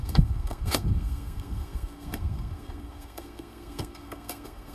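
Cardboard box being handled as fingers pry at its top flap: low rubbing and bumping with three sharp clicks in the first two and a half seconds, then quieter scraping and light ticks.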